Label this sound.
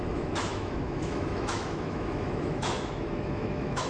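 clock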